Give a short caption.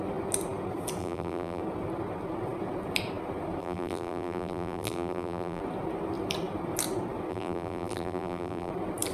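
Sporadic small sharp clicks and soft sticky squishes from a peeled banana being handled, over a steady room hiss.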